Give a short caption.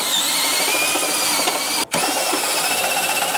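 Cordless drill with a step bit cutting a hole through a 1966 Mustang's steel firewall: a steady motor whine that wavers in pitch as the bit bites.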